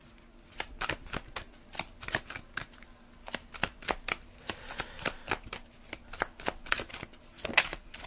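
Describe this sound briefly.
A deck of oracle cards being shuffled by hand.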